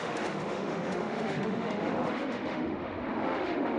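JASDF F-15 Eagle's twin Pratt & Whitney F100 turbofans during a hard banking turn in a display flight: steady loud jet noise with a crackling edge, the low rumble growing toward the end as the jet comes round.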